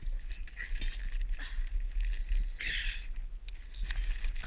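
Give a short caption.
Gloved hands gripping and tugging the ropes lashed over a tarp-covered sled load: rustling and scraping with scattered clicks and clinks, over a low rumble on the microphone.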